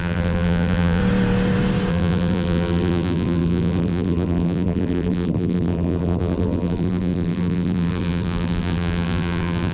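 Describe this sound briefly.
2019 Yamaha R1's crossplane inline-four engine running at road speed under steady wind rush.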